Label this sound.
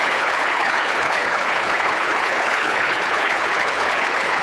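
applause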